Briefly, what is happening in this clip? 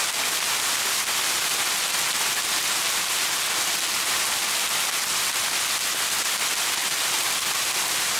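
Steady rain falling, an even hiss.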